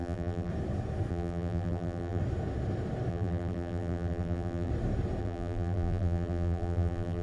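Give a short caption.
Steady low rumble of blizzard wind and vehicle road noise, with no distinct events.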